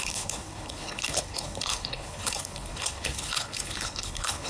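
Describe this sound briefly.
Hard-frozen ice cream bar on a stick being bitten and chewed close to the microphone: many sharp, crisp crunches with chewing between them.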